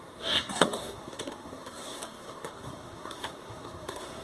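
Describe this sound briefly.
A cardboard laptop box being handled and opened by hand: scattered faint taps, scrapes and rustles of cardboard.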